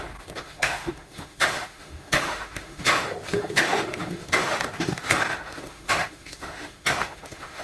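Hands tossing and squeezing a wet mix of chopped blanched eggplant, peppers, garlic and herbs in a large metal basin: a rhythmic wet rustle, about one stroke every three-quarters of a second.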